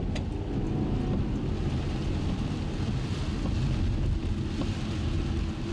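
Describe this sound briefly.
Inside a vehicle driving through a heavy rainstorm.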